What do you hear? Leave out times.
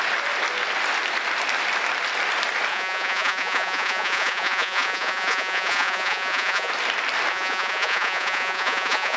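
A large audience applauding steadily for a long stretch.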